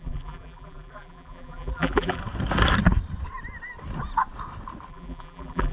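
Low rumbling noise of a camera moving with a walking horse on a trail, swelling into a louder rush one and a half to two and a half seconds in. A short high-pitched wavering call comes about three seconds in.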